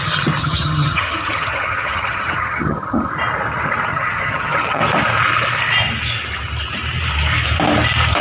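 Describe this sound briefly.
Moong dal simmering and bubbling in a metal pot.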